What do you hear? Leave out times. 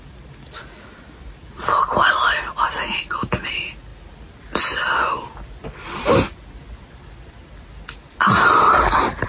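A woman whispering quietly in short phrases with pauses between them, her voice lost for the morning.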